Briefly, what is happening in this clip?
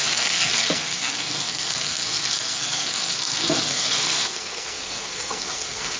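Hot oil and vegetable juices sizzling steadily in a nonstick frying pan as sautéed bok choy is lifted out with tongs.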